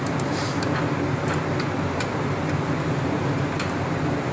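A steady low machine hum, with a few light clicks of hand tools on metal.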